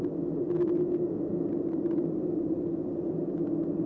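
Steady, loud, dark ambient drone with a low rumble, with faint scattered clicks and crackles over it.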